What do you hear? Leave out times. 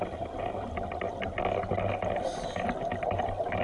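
Muffled underwater sound through a camera's waterproof housing.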